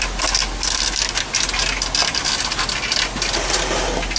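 Handling noise: irregular light clicks and rustling as gear and the camera are moved about.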